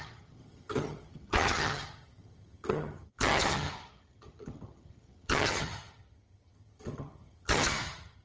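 Pneumatic cap stapler firing staples through plastic caps into plywood: five sharp shots about two seconds apart, each followed by a short fading hiss, with softer knocks between as the tool is set down.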